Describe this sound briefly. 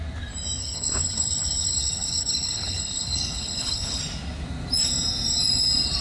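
London Underground S7 Stock District line train arriving and braking to a stop at the platform. It rumbles, with high-pitched squealing in several stretches as it slows.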